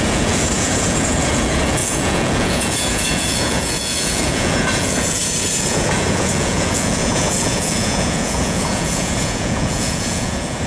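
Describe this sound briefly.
CSX freight train of open-top hopper cars rolling past close by: steady wheel-on-rail noise with a high squeal from the wheels.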